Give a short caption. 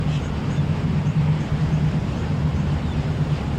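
Steady low drone of a boat engine running, with faint short bird chirps scattered over it.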